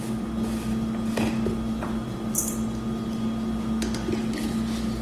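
Metal spoon stirring raw chicken and spices in a stainless steel bowl: scattered light clinks and scrapes, with a brief hiss about two seconds in, over a steady low hum.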